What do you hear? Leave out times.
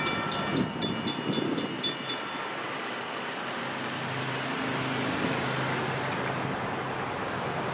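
Railroad grade-crossing warning bell ringing in rapid, even strokes as the crossing gates come down.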